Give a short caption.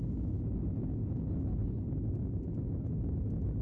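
Inside the cabin of an Airbus A320-family jet airliner rolling along the runway: a loud, steady, deep rumble of the engines and wheels.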